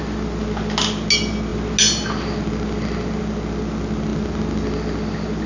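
Three faint clicks about a half to one and a half seconds in, the last a short ringing clink, as the cap is worked off a glass bottle of coffee liqueur, over a steady low hum.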